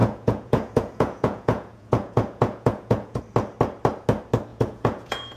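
Metal meat mallet pounding garlic cloves on a paper plate against the countertop: a steady run of knocks, about four a second, that stops about five seconds in.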